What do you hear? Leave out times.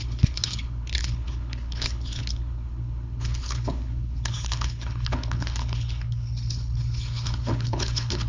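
Foil-lined anti-static plastic pouch being torn open by hand: repeated crinkling and tearing rustles, over a steady low hum.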